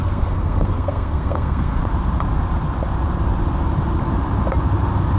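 Low, steady rumble of an approaching VRE commuter train led by GP40PH-2 diesel locomotive V20, heard from a distance, with scattered light clicks.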